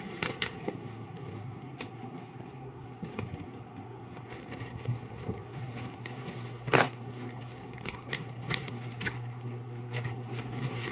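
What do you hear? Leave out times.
Plastic packaging and bubble wrap crinkling and crackling as it is unwrapped by hand.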